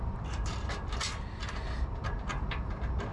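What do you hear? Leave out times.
Small clicks and rustles of light wires and bolt hardware being handled as the wires are threaded through a light's mounting stud, coming in three short clusters over a steady low rumble.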